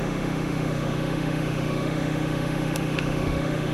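Champion 1200 watt Model 40048 open-frame generator running steadily with no load, its engine giving an even hum. Two faint clicks about three seconds in.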